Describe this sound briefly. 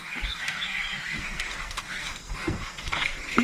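Riverside forest ambience: a steady insect drone.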